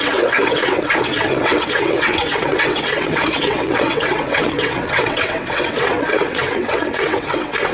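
Cow being milked by hand: milk squirting from the teats into a metal pail in a quick, rhythmic run of spurts.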